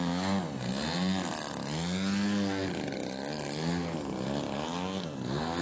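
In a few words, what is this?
RC airplane engine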